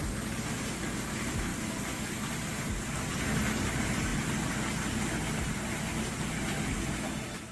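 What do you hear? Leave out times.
Whirlpool jetted bathtub running: the jet pump's steady hum under the churning, bubbling water.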